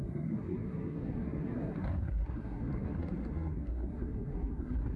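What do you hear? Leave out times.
Inside the cabin of a Boeing 737-800 landing.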